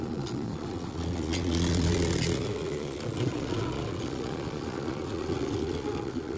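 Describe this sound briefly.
Tractor diesel engine working a front loader, revving up and settling back again and again as the loader scoops sand and dumps it into a trolley.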